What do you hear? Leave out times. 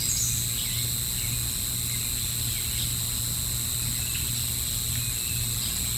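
Steady outdoor camera-microphone background: a constant low hum and steady high-pitched tones, with a few faint, brief bird chirps scattered through it.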